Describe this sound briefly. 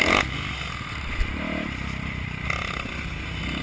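Supermoto motorcycle engine at race pace, heard close up from the rider's helmet.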